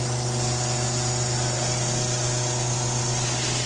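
Machinery running with a steady low hum and a ladder of even overtones above it.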